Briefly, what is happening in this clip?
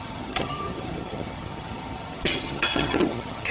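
Metal tongs clinking and scraping against a metal sauté pan and ceramic plates while spaghetti with mussels is served out of the pan.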